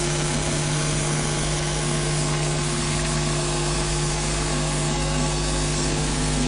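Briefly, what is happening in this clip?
Steady electrical mains hum with a faint hiss: the idle noise of the recording or sound system, near silence with no speech.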